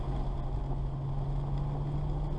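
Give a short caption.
VW Golf 6 GTI driving hard on a wet track, heard from inside the cabin: its engine note rises and falls several times over a steady rumble of tyre and road noise.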